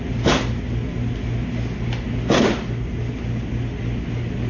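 Steel and friction clutch plates from a 6L80 automatic transmission's low-reverse clutch pack clattering as they are pulled out and set down, two short metallic clanks about two seconds apart. A steady low hum runs underneath.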